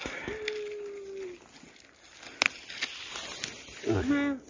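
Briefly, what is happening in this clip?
Mostly quiet, with a person's faint voice.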